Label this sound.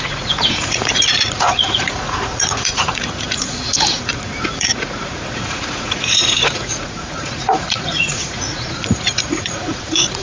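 birds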